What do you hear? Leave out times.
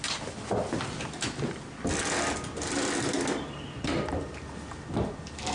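Clicks and knocks as a rider gets onto a bicycle mounted on a stand.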